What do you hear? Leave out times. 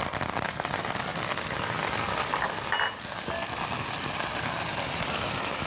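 Garlic and fresh green coriander sizzling in hot oil in a pan as a taqliya fries.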